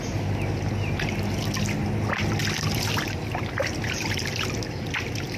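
Small splashes and drips of pond water as fish feed is sprinkled from wet hands onto the surface, a scattering of short plops starting about half a second in.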